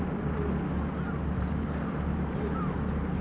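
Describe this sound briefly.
Waterfront ambience: a steady low engine drone from boat traffic, with wind and water noise.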